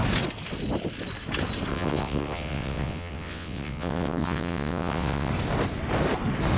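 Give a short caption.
Wind buffeting the microphone of a camera on a mountain bike riding fast down a dirt singletrack, with frequent knocks and rattles from the bike and tyres over bumps.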